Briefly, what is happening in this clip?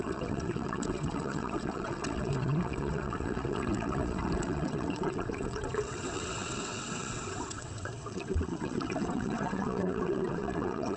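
Scuba regulator breathing underwater.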